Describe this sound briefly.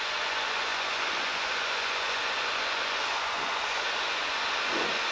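Cabin noise of a Cessna 172 on final approach with power reduced and flaps out: a steady hiss of engine, propeller and rushing air heard inside the cockpit.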